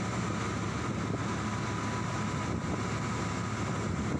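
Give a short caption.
Ship's diesel engine running steadily: a constant low drone with a thin steady tone above it.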